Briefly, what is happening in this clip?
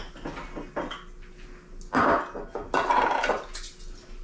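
Items being handled and set down on a wooden countertop.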